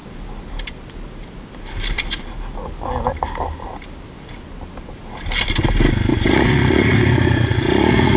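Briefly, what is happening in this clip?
A few faint knocks and scrapes.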